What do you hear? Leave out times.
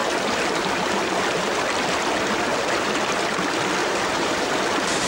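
Steady rushing of glacial meltwater.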